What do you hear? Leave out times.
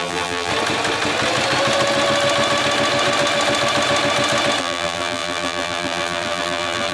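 bernette London 5 electric sewing machine sewing a straight stitch through fabric.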